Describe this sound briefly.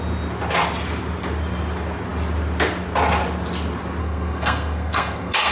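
Scattered light clicks and knocks of hands on a top-loading washing machine's control panel and a wall switch.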